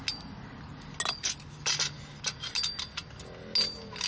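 Irregular sharp metal clinks and clicks of a 13 mm socket and nuts knocking against a metal ground radial plate and its bolts while the nuts are fitted.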